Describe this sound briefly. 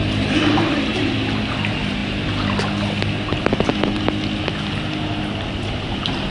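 A steady low mechanical hum under a faint hiss of outdoor noise.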